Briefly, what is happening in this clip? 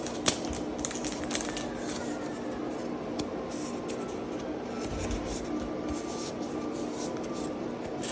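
Pokémon trading cards being handled and slid across one another.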